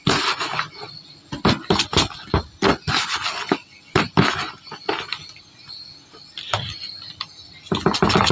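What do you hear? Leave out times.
Fish being salted by hand in a basin: a plastic salt packet crinkling, salt sprinkling onto the fish, and wet fish pieces handled and rubbed, in irregular rustles and sharp clicks.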